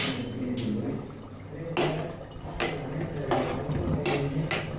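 Metal pots, lids and utensils clinking and knocking in a kitchen: about seven sharp, briefly ringing clinks spaced irregularly, the loudest at the very start.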